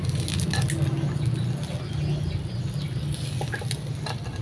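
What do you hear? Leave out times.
Whole fish in a wire grill basket sizzling over charcoal as spice paste is brushed onto it, with a few sharp clicks scattered through and a steady low hum underneath.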